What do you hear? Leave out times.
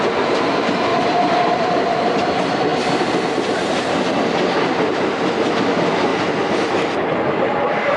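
R160 Siemens subway train accelerating out of the station past the platform, with the rising whine of its traction motors over wheels clattering on the rail joints.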